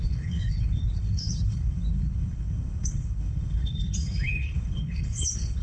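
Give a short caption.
Several small birds chirping and singing at once, short high calls and trills overlapping throughout, with a few louder calls standing out. A low steady rumble lies underneath.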